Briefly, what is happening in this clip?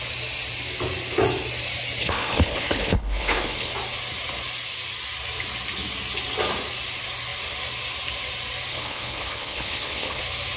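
Bathroom sink tap running steadily.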